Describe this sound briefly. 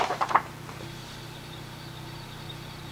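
A stiff picture-book page being turned by hand.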